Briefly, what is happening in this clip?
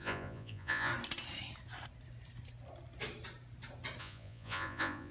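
Scattered metallic clicks, clinks and knocks of hand work on a carpet cutting machine's foot cable: the eyelet pushed into its holder and a nut fitted and tightened for tension.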